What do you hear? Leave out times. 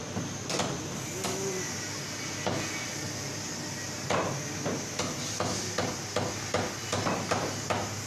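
Butcher's cleaver chopping mutton ribs on a wooden block: sharp, repeated chops.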